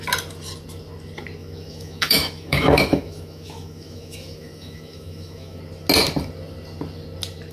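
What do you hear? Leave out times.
Metal spoon clinking and scraping against a glass jar and plastic cups while applesauce is scooped out and portioned.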